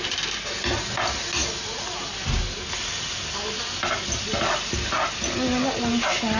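Egg noodles sizzling in a hot wok while being stir-fried with honey: a steady sizzle with a utensil knocking against the pan now and then.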